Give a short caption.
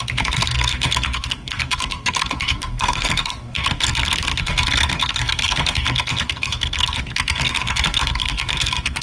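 Fast, continuous typing on a Pok3r 60% mechanical keyboard with Cherry MX Clear tactile switches, GMK keycaps, a steel plate and an acrylic case: a dense stream of keystroke clacks with a few brief gaps.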